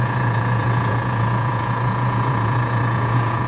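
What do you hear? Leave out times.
Airbrush air compressor running with a steady hum and hiss.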